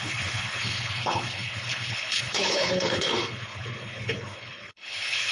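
Shredded ash gourd sizzling as it is stir-fried in an aluminium karahi, with a light clink of the spatula about a second in. About two and a half seconds in, the aluminium lid goes onto the pan with a ringing metallic clatter and a few smaller knocks, after which the sizzle is quieter.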